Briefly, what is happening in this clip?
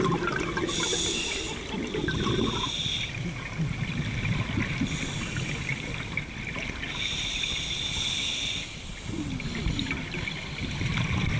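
Scuba regulator exhalations heard underwater.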